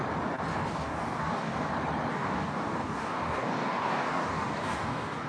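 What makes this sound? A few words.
traffic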